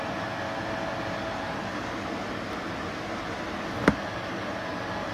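Steady background hiss with a faint hum, broken once, a little under four seconds in, by a single sharp tap as the cardboard box is handled.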